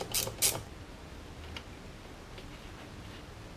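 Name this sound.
ratchet wrench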